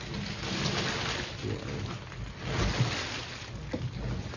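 Hundreds of cardboard matchbooks spilling and sliding out of a tin, a dense rustling pour that comes in waves, loudest about a second in and again about three seconds in.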